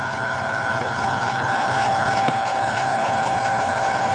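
Corded Scarlett SC-167 electric hair clipper buzzing steadily as it trims beard stubble under the chin and along the neck.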